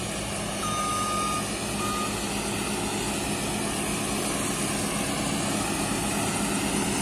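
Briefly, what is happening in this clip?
New Holland TC5070 combine harvester running while cutting alfalfa: a steady engine and threshing drone that grows louder as the machine comes closer.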